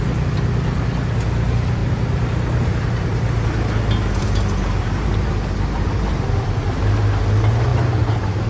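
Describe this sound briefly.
Komatsu D31P crawler bulldozer's diesel engine running steadily under load.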